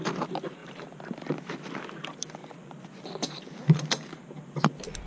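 Metal climbing hardware clinking, carabiners and a rope device knocking together, with rope and harness rustling as a climber handles his line. There are scattered light clicks and a few sharper ones about four and five seconds in.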